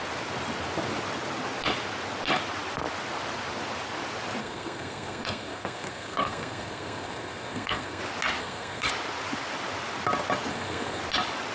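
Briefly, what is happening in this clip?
Hand-held hammer stone striking hot iron axe stock on a stone anvil: sharp clinking blows, mostly in short runs of two or three.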